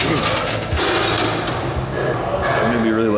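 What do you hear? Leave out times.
Hard breaths and a clunk from a pec deck machine's weight stack.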